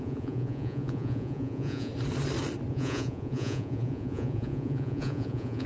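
A person slurping instant ramen noodles off wooden chopsticks: three short slurps between about one and a half and three and a half seconds in, then a few faint clicks, over a steady low hum.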